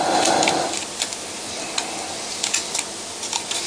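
Light, irregular clicks and ticks of the metal and plastic disc-holder mechanism of a Sony MDS-JE520 MiniDisc deck being handled and worked by hand.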